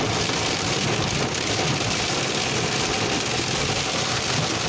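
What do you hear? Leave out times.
Heavy rain pelting a moving car, heard from inside the cabin: a steady, dense hiss with the car's running and road noise underneath.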